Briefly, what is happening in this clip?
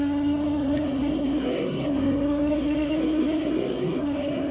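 Ducati sport bike's L-twin engine heard from the rider's seat on track.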